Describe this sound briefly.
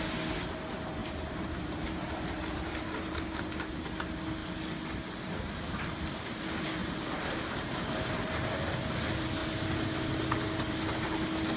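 Cloth tunnel carwash running: water jets and foam spraying onto a car while cloth curtain and rotating wrap brushes wash it, a steady rush of water and equipment noise with a humming tone from the machinery that comes and goes.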